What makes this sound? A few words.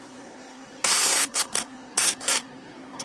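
welder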